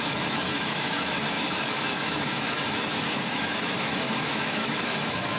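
Radio rapidly scanning down the FM dial, giving a steady rush of static.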